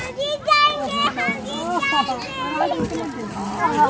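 Young children's high voices talking at play, sometimes two at once, almost without a pause.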